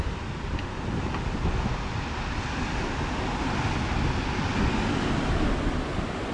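Wind buffeting the microphone in a steady low rumble, over the sound of a choppy sea washing against the rocks.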